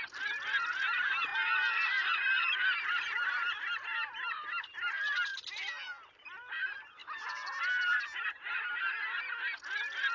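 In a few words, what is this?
bird flock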